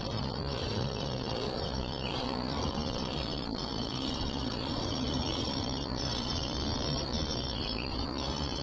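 Steady high-pitched insect trill over a low background rush, with thin high chirps coming and going from black-naped oriole nestlings begging at the nest.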